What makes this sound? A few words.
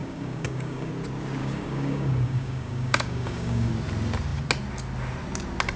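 hand handling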